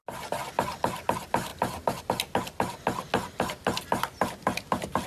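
Wooden spoon knocking against the side of a plastic mixing bowl while stirring a thick, lumpy mix of white glue and water, about four knocks a second, each with a short ringing note.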